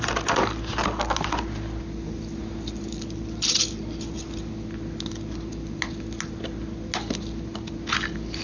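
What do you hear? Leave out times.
Plastic handling sounds: scattered clicks and taps of small plastic toy cases being opened and turned over.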